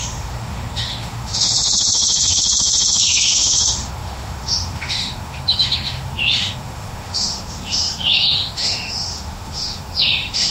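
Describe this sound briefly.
Chickadees and other small birds giving short, high chirps and calls throughout.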